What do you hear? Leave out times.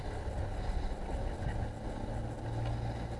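Outboard motor of an inflatable coach boat running steadily, a constant low hum, with wind and water noise over it.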